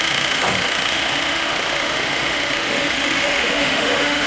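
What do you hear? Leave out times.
A vehicle engine idling steadily close by, under the scattered talk of a crowd of men.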